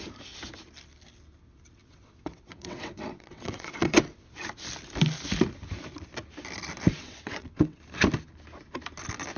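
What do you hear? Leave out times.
Cardboard box being handled and worked open by hand.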